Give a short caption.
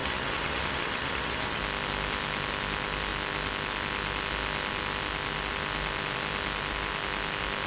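Steady electrical hum and hiss, a dense set of unchanging tones over even noise, with no speech audible.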